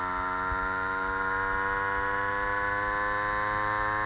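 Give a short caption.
Stadion S11 moped's 50cc two-stroke engine running on the road. Its buzzing note climbs steadily in pitch as speed builds.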